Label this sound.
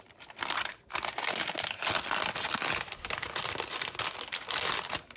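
packaging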